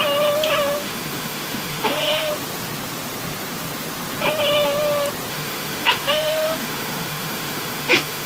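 Domestic cat chattering at birds: a run of quiet, short chirping calls every second or two, with a few sharp clicks among them. It is the excited response of a cat watching prey it cannot reach.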